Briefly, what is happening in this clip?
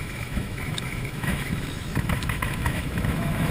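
Wind buffeting the microphone over water lapping against a small open boat's hull.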